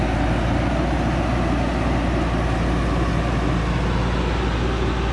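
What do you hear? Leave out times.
Diesel engine of a Thaco Forland truck running steadily under heavy load as it climbs a steep dirt track with a full load of acacia logs.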